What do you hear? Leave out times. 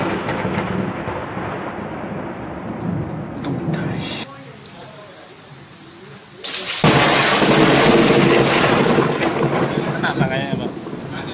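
Thunder from lightning strikes over rain.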